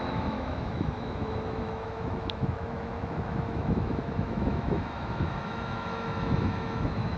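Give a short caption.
450-size electric RC helicopter in flight: a steady whine from the motor and rotors that dips and recovers slightly in pitch a few times as it manoeuvres. Gusty wind noise on the microphone runs underneath.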